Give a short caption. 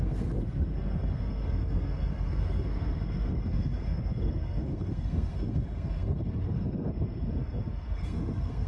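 CN diesel-electric locomotives running close by with a deep, steady engine rumble as they slowly pull a string of gondola cars. A thin steady high whine sits above the engine noise.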